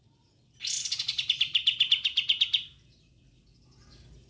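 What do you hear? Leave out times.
Kapas tembak bulbul singing.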